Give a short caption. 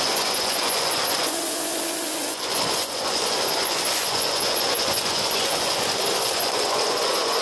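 Aster Gauge 1 live-steam Union Pacific Challenger model locomotive running under load while pulling a train, giving a rapid, machine-like beat of exhaust chuffs and wheel clatter.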